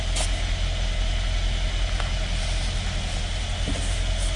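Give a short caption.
Mercedes-Benz S-Class engine idling steadily, a low even hum, with a few faint light clicks.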